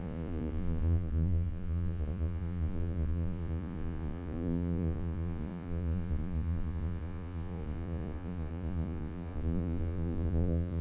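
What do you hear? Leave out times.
Wind buffeting the microphone outdoors, a steady low rumble that swells and eases with the gusts.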